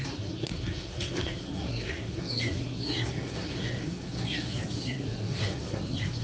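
Birds chirping in the background: short falling chirps, repeated every half second or so, over a low steady hum, with one sharp click a little under half a second in.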